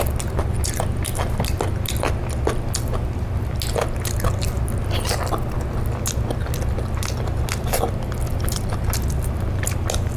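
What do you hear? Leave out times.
Close-miked eating of chicken curry and rice by hand: chewing and biting with many small wet mouth clicks, and hands pulling chicken pieces apart.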